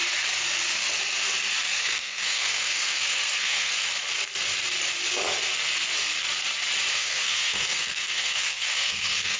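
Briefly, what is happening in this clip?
Chopped onions and tomatoes sizzling in hot oil in a metal wok (kadai), with a spatula stirring and scraping against the pan in short, irregular strokes.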